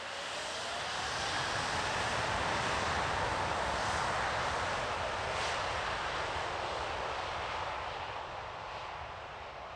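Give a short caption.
Airbus A350-900's Rolls-Royce Trent XWB turbofans running as the airliner taxis past on the ground.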